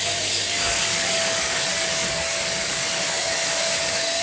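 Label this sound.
vacuum cleaner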